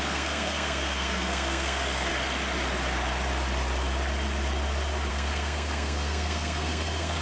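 Heavy Hino diesel truck's engine running steadily at low revs as it swings round a hairpin bend, a deep, even hum, over a steady hiss of rain and tyres on the wet road.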